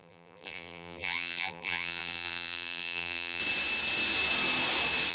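Workfix cordless drill driving a self-drilling screw into a 5 mm steel bar. The motor whirs up briefly and stops about a second in, then starts again and runs at a steady high pitch as the screw bores into the steel.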